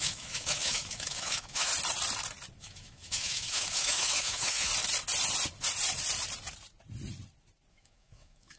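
Sheet of aluminium foil crinkling and rustling in several loud bouts as it is pulled and pressed down over a glass baking dish. Near the end there is a single dull knock, then only faint ticks.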